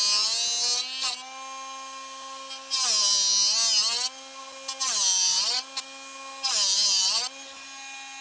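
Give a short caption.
Electric drill-bit sharpener running.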